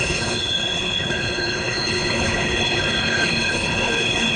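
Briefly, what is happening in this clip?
Norfolk Southern coal hopper cars rolling around a tight curve, their steel wheels squealing steadily in several high, overlapping tones that drift in pitch as the cars pass, over the low rumble of the train.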